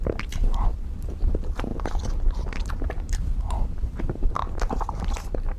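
Close-miked eating of soft chocolate dessert: irregular wet chewing, lip smacks and mouth clicks, with a metal spoon scraping a paper cup of cream, over a steady low hum.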